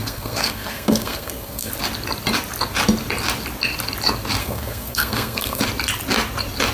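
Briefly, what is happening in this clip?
Close-up eating sounds of mutton paya (goat trotters) with rice and gravy: wet chewing and biting with many irregular sharp clicks and smacks.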